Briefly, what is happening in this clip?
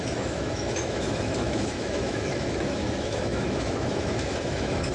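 A wind-driven corn mill's machinery running while milling: a steady rumble of the turning millstones and gearing, with a constant light clatter throughout.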